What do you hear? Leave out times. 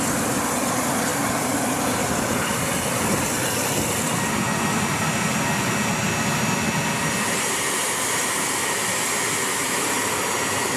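A-10 Thunderbolt II's TF34 turbofan jet engines running on the flight line: a loud, steady rush with high whining tones.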